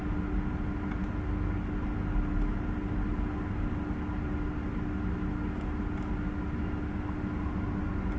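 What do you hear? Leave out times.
Steady background hum and noise with a constant low tone, and a few faint clicks.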